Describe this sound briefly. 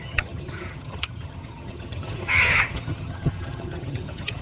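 House crows at a grain bowl.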